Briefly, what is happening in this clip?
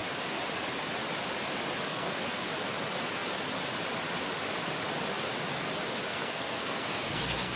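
Steady rushing of a river.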